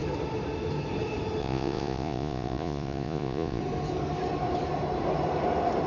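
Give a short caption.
Dubai Metro train running steadily on elevated track, heard from inside the carriage: a continuous rumble with a faint whine that shifts slowly in pitch.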